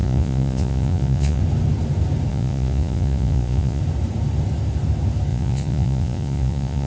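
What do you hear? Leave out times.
A train running along the track, heard from inside the driver's cab as a steady low rumble.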